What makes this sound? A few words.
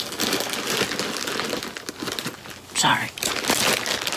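plastic bag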